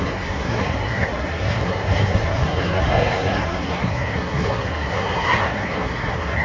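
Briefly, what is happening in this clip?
Freight train rolling steadily, with a low rumble of the cars and wheels clacking over rail joints. Brief high wheel squeaks come now and then.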